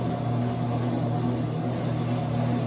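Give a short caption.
Motorized treadmill for a sheep running with a steady mechanical hum: a low drone with a fainter higher tone over a noisy rush.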